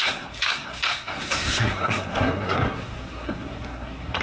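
A hand spice grinder being twisted over a pan, a quick series of crunchy grinding strokes about two a second that stops about one and a half seconds in. Two low knocks follow, then a steady faint hiss.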